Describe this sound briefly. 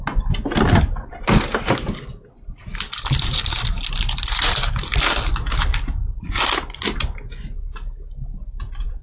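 Foil card packs from a 2019-20 Panini Mosaic Fast Break basketball box crinkling and tearing open in several bouts, amid sharp clicks and taps of the cardboard box and cards being handled.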